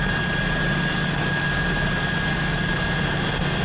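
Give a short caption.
Eurocopter EC120 Colibri helicopter running on the ground with its rotor turning, heard from inside the cabin: a steady turbine whine over an even low rotor drone.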